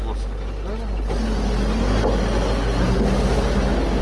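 Off-road vehicle's engine running steadily under way, a low drone heard from inside the cab.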